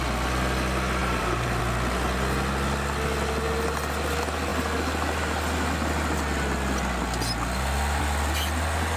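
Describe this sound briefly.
Heavy-equipment diesel engine running steadily.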